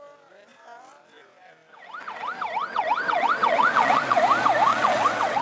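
A siren wailing in a fast up-and-down sweep, about three rises and falls a second, starting about one and a half seconds in and growing louder.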